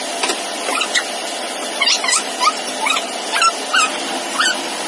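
Small puppy whimpering in a string of short, high squeaks, two or three a second, over a steady low hum.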